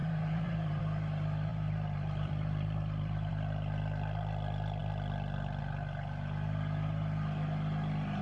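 BMW F80 M3's twin-turbo inline-six (S55) running at idle just after starting, loud and steady at the quad exhaust tips, with a slight dip in level about halfway through.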